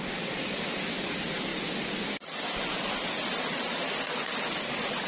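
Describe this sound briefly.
Steady rush of a shallow rocky river.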